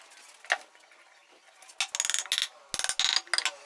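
Bursts of rapid metallic clicking and rattling, loudest from about two to three and a half seconds in, as the aluminium crankcase halves of a motorcycle engine are separated and one half is lifted off.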